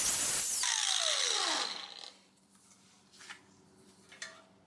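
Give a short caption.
Angle grinder cleaning up the cut edge of an exhaust pipe.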